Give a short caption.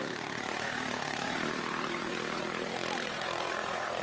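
ATV engines running hard as the quads churn through deep mud and water.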